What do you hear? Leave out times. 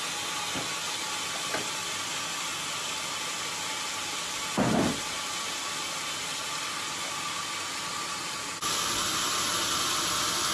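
Large band sawmill running and cutting into an old coconut-palm log: a steady, noisy rush of the blade and machinery.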